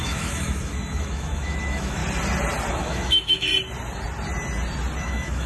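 Vehicle engine and road noise heard from inside the cabin of a moving car, a steady low rumble. A short high beep about halfway through.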